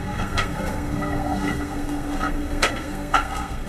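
A wooden spatula knocking sharply against a frying pan a few times while food is stirred, over a steady mechanical kitchen hum.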